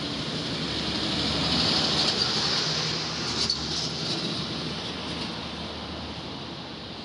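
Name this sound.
vehicle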